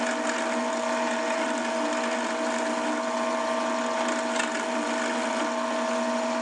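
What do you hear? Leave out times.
Milling machine spindle running a number two center drill at about 1500 RPM while it centre-drills punched marks in a metal block, a steady machine whine with a lower hum. A few light clicks come first.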